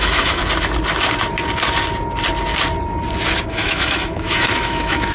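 Plastic pouch of seasoned laver flakes crinkling and rustling as the flakes are shaken out onto noodles, with scattered light ticks and a sharper click near the end.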